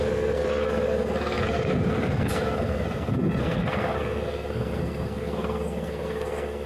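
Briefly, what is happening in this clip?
Single-engine light aircraft's piston engine and propeller droning steadily in flight, gradually fading.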